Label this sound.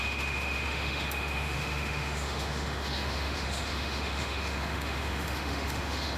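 songbird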